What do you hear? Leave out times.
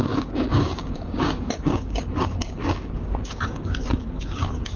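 Bites and chewing of refrozen foam ice: a dense run of short, sharp crunches that goes on without pause.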